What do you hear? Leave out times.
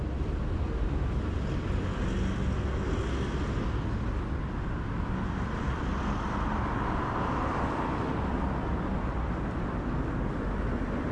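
Steady low rumble of city street traffic from passing cars.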